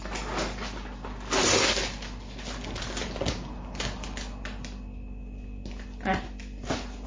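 Plastic food packaging crinkling and rustling with small clicks as a tray of minced meat is peeled open and emptied into an enamel pot, with a louder crackling burst about one and a half seconds in.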